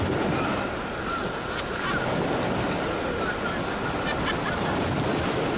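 River current rushing and splashing around a swimmer in shallow, fast water, a steady wash, with a few faint short high calls in the background.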